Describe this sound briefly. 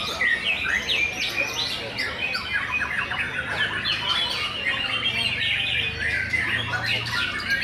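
White-rumped shamas singing together in a contest line-up: a dense, unbroken tangle of overlapping whistles, chirps and rapid trills, with no pause.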